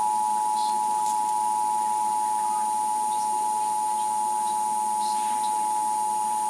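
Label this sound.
emergency alert tone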